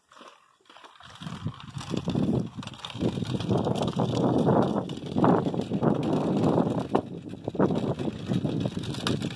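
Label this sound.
measuring wheel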